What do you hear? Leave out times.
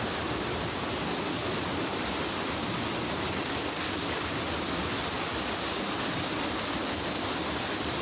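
Swollen Yerres river in flood: fast, brown floodwater rushing past in a steady, continuous wash of turbulent water.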